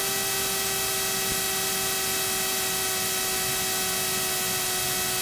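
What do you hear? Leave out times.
Cockpit noise of a Cirrus SR22 taxiing: a steady engine drone under hiss, with a whine that drifts slowly down and back up in pitch.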